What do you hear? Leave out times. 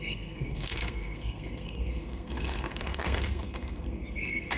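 Sandwich paper being folded and creased by hand, crinkling and crackling in short sharp rustles.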